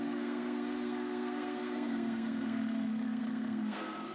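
Union Pacific 844's steam whistle sounding one long chord over the hiss of steam blowing from the open cylinder cocks, which clear excess water from the cylinders as the engine pulls out. The whistle stops about three and a half seconds in, leaving the hiss.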